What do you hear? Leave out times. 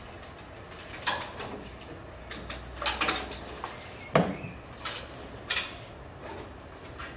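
A series of sharp knocks and clatters, about five spread over the span, of hard objects being handled, moved or set down.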